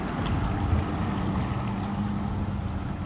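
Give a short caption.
Choppy lake water lapping and splashing against a plastic fishing kayak as it is paddled.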